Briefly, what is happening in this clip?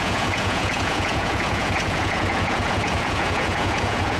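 Engines of several small vintage tractors running steadily as they drive slowly past close by, a dense, even chugging with no break.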